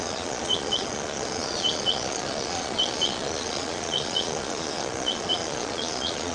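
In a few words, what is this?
bird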